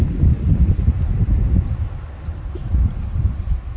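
Wind rumbling and buffeting on the microphone, with a wind chime ringing faintly a few times in short, high, steady tones.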